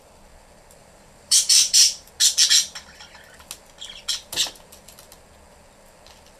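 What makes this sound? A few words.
budgie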